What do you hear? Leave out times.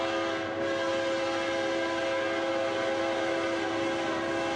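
Air horn of the lead locomotive, GE Dash 9-44CW BNSF 726, blowing two long blasts of several tones sounding together.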